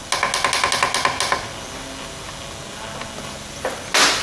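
Rapid run of about ten sharp clicks in just over a second as the menu buttons of a Taranis X9D Plus radio transmitter are pressed, then a single louder knock near the end.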